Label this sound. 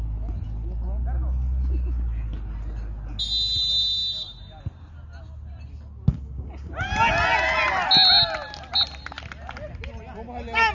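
referee whistle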